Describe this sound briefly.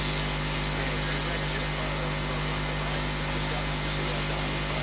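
Steady electrical hum with constant hiss, unchanging throughout, with only faint indistinct sound beneath it.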